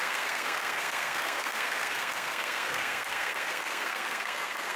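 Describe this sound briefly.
Applause, many hands clapping steadily.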